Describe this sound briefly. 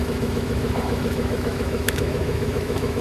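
A fishing boat's engine idling with a steady hum, as the boat sits still in the water.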